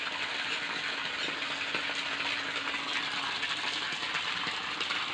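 Water pouring from a garden hose lodged up in a hedge and splashing steadily onto leaves and a pooled puddle below.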